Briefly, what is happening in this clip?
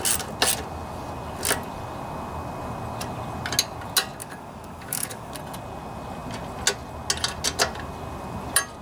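Small hand socket ratchet clicking in quick runs as nuts are tightened onto the carburetor bolts of an air cleaner base plate.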